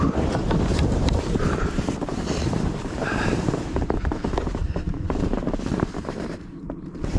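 Heavy wind buffeting the microphone, a dense rumbling rush with many small clicks and knocks through it. It eases briefly near the end, then rises again.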